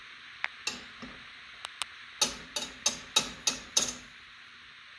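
A metal wire whisk tapping against the rim of a frying pan: a few light clicks, then a quick run of about seven sharp metallic clinks, roughly three a second, each ringing briefly.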